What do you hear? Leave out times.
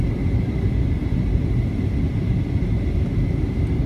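Steady low rumble of cabin noise inside a Boeing 737-800 in flight on approach to landing: airflow and its CFM56-7B engines, with a faint steady high whine above the rumble.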